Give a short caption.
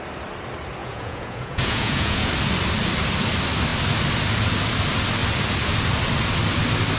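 Sgwd-yr-Eira waterfall's curtain of falling water, heard from the path behind it.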